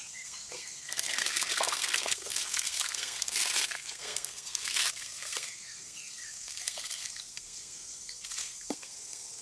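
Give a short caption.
Metal cooking pots and bowls clanking.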